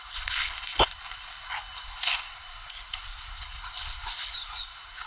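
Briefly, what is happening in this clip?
Steady high-pitched insect trill.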